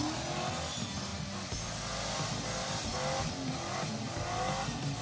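Toyota Tacoma pickup with a swapped-in Chevy 5.3 V8, revving hard in repeated rising surges as its tires spin in deep snow, clawing up out of a rut.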